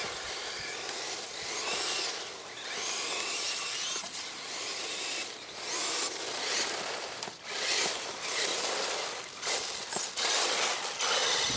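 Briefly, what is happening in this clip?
Traxxas 1/16 Mini E-Revo electric RC truck driving on a dirt infield: the motor whine rises and falls with the throttle over tyres crunching and scrabbling on the dirt.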